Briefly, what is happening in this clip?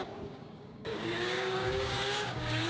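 Two drift cars sliding in tandem, their engines revving up and down again and again with the throttle over continuous tyre squeal.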